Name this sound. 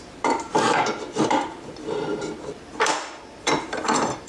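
chop saw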